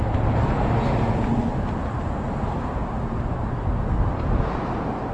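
Steady low background rumble with a faint low hum, like outdoor traffic noise, and no distinct events.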